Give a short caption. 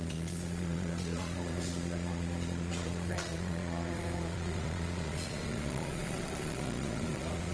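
Off-road competition 4x4's engine idling steadily.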